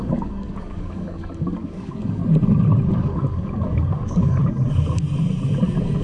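Underwater sound of a scuba diver breathing through a regulator: bubbling, gurgling exhalation rumble, with a hiss of an inhaled breath about four seconds in.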